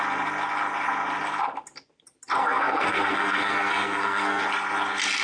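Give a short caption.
Garage door opener's electric motor and gear drive running with a steady hum.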